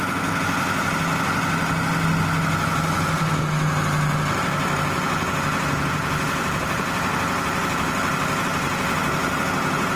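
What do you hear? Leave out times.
Telescopic boom crane's diesel engine running steadily, with a steady high whine over it; the engine note shifts a couple of times while the hook is lowered.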